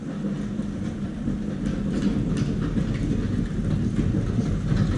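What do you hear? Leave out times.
Electric scooter towing a jet ski on a wheeled dolly over rough concrete: a rolling rumble with rattling and clacking that grows louder as it approaches and passes.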